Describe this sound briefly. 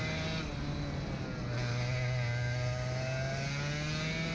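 Onboard sound of a racing kart's single-cylinder two-stroke engine on a lap. The revs climb out of a corner and hold high along the straights, reaching about 12,800 rpm.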